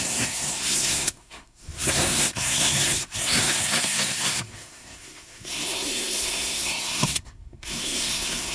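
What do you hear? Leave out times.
Cordless drill with a long twist bit boring a row of closely spaced holes through a wooden board to rough out slots.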